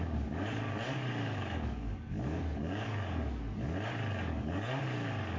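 Honda Integra DC2's four-cylinder engine being free-revved through a 3-inch JS Racing exhaust before it is swapped. The pitch rises and falls several times as the throttle is blipped.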